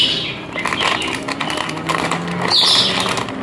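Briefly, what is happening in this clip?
Thin plastic bag crinkling and rustling in the hands as it is opened, in irregular crackles with two louder bursts.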